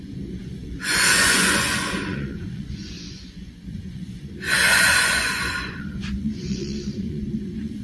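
A woman's forceful breaths out, three loud exhales about three and a half seconds apart, each lasting about a second, with fainter breaths between them. She breathes out with each push against a resistance mini band during banded side steps.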